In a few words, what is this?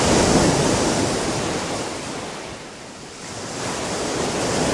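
ocean waves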